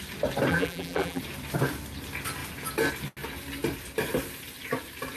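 Stainless steel cookware lid and pot being handled: a series of metallic clinks and knocks as the lid is lifted off and moved against the pot rim, the loudest about three seconds in, over a steady hiss.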